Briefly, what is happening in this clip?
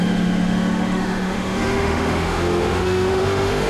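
Pratt & Miller Cadillac CTS-V.R race car's engine heard from the cockpit under hard acceleration, its pitch climbing steadily through the gears.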